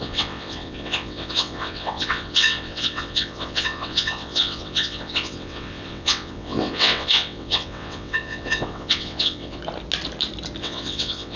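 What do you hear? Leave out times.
A person chewing a saucy seafood meal close to the microphone: many short, wet smacks and clicks scattered throughout.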